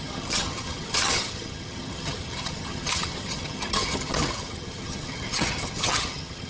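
About seven sharp, irregular knocks and clicks over a steady low hum, the loudest about four seconds in and again about five and a half seconds in.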